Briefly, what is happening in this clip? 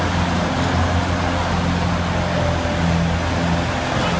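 Zamboni ice resurfacer running steadily as it drives across the rink ice: a low, even hum.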